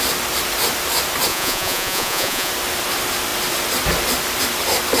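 Pencil sketching on drawing paper: faint, short scratching strokes repeated every fraction of a second, with a soft low thump about four seconds in.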